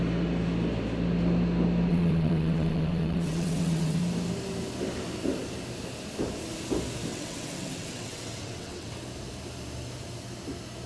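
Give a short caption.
Cabin running noise of a Tokyo Metro 07 series car with a Mitsubishi PMSM VVVF drive as the train slows into a station.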